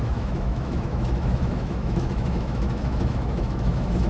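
Scania bus on the move: a steady low rumble of engine and road noise with no changes.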